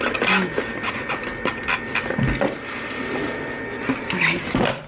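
Scattered clicks, taps and rustles of a small plastic RF skin-tightening device being handled and switched off, over a faint steady electrical hum, with a heavier thump near the end.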